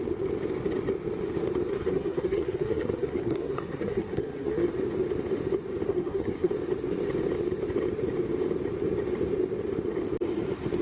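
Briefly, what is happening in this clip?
Fire-extinguisher waste-oil stove burning under forced air from its blower pipe, giving a steady deep rumble.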